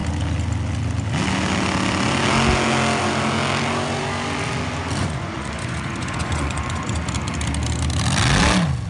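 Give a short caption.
Engines of old Chevrolet drag cars idling and being revved at the drag strip, the pitch climbing and falling with each rev.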